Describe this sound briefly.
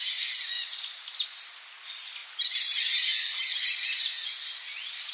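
Birds chirping over a steady, high-pitched insect drone, with no low sounds at all.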